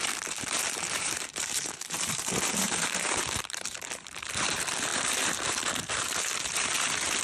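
Clear plastic packaging crinkling as hands handle it and work it open, a dense run of crackles that dies down near the end.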